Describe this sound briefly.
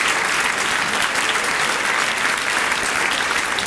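Audience applauding, many hands clapping steadily.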